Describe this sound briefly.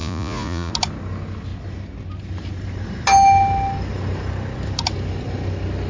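Steady low hum of distant street traffic.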